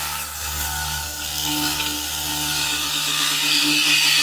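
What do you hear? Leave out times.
Bench grinder motor running steadily while small metal parts are pressed against its abrasive wheel, the grinding hiss swelling and fading as each piece is worked.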